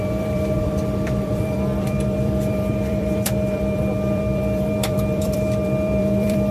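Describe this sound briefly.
Embraer 175 twin jet's GE CF34 engines idling, heard inside the cabin as a steady drone with a constant low hum and a higher steady whine, plus a few faint clicks.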